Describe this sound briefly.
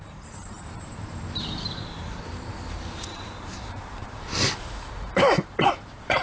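A person coughing.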